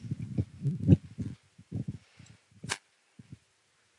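Low, muffled thumps and rumbles for about two seconds, then a few scattered knocks and one sharp click about three seconds in, after which it goes quiet.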